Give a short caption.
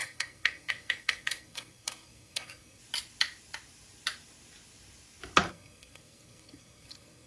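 Metal garlic press tapped against the rim of a frying pan to knock out minced garlic.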